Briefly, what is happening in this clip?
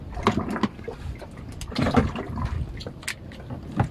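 Water lapping quietly against the hull of a small boat, broken by scattered light knocks and clicks.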